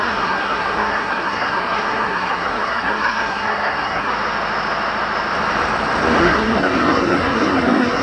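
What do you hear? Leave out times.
A few knocks.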